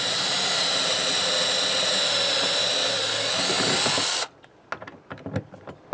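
Cordless right-angle drill running forward with a steady whine, boring through carpet into the plywood subfloor. It cuts off suddenly about four and a half seconds in, followed by a few light clicks and knocks.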